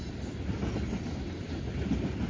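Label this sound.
freight train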